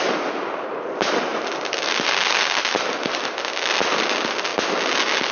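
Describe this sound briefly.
Pyroco Lahváček 19-shot, 30 mm fireworks cake going off.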